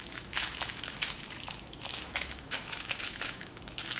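Thin plastic food wrapper crinkling as it is handled and picked open, in quick irregular crackles.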